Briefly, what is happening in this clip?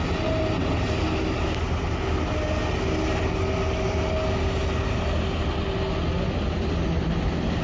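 Kobelco SK380XD excavator working: a steady low diesel drone, with pitched hydraulic whines that come and go as the boom and bucket move.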